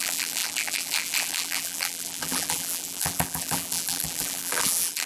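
Pepper mill grinding over raw fish fillets: a fast, dense crackle of gritty clicks, with a short, louder rasp near the end.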